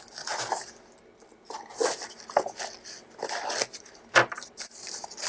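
Grey plastic mailer bag being cut and torn open with a hobby knife: short, scattered crinkling and tearing rustles, with a louder rustle near the end.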